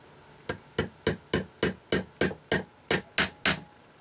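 A small hammer tapping a round-headed pin through a brass plaque into a wooden base: eleven quick, even taps at about three and a half a second, starting under a second in and getting louder as the pin goes home.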